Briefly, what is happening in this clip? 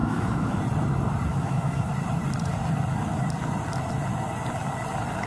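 Steady city traffic noise heard from a moving bike.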